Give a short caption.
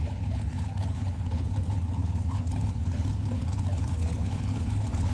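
Supercharged dragster engines running loud and steady at the starting line.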